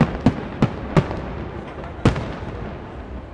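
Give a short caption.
Aerial firework shells bursting.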